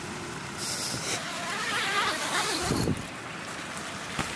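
A nylon tent door being unzipped and pulled open: a rasping, rustling noise lasting about two seconds, over a steady background hiss, with a short low thump at the very end.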